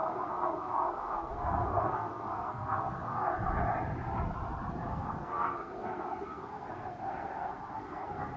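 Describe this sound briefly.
Airflow rushing over a weather-balloon payload's camera: a steady whistling hum that wavers in pitch.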